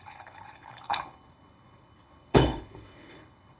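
Liquid poured from a glass teapot into a mug, a thin trickling stream that stops about a second in. A single sharp knock just before two and a half seconds in as the teapot is set down.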